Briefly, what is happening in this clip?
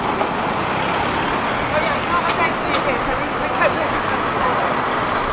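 Street traffic: cars and taxis driving past with low engine rumbles that come and go, over a steady background hum, and passers-by talking.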